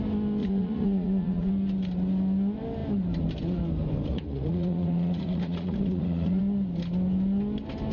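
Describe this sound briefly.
Volvo 242 Group H rally car's engine heard from inside the cabin, held at high revs, its pitch repeatedly dipping and climbing again as the driver lifts off and changes gear. Steady gravel and road noise from the car on a loose surface runs underneath.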